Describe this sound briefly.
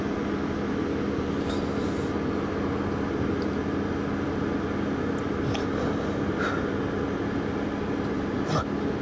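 A steady mechanical hum, like a motor running, holding the same pitch throughout, with a few faint clicks scattered over it.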